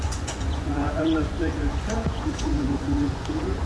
Soundscapes > Other
Electric chainsaw, large pine 04/26/2023
Cutting tree with electric chain saw
tree-work, electric, chainsaw, cutting